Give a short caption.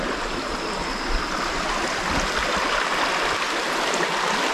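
Little Manistee River, a clear shallow stream, flowing with a steady babble. A few faint high chirps come and go over it.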